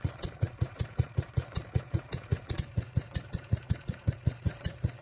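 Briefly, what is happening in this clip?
Wolseley WD8 air-cooled single-cylinder petrol stationary engine running steadily.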